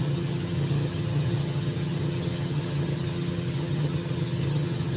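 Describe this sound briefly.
Bathroom faucet running into the sink, with a steady low hum underneath that does not change.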